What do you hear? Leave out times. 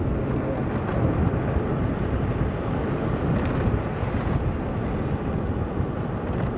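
Steady wind rumble on the microphone of a moving vehicle, with no clear engine tone standing out.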